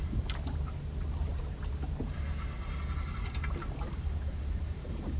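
Spinning reel being cranked in short spells, a faint whirr, as a hooked European perch is reeled in. A low steady rumble and a few light clicks sit underneath.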